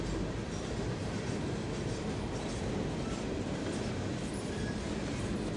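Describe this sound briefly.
Freight train cars rolling slowly past at close range: a steady rumble of steel wheels on rail, with frequent clicks of wheels over the rail joints.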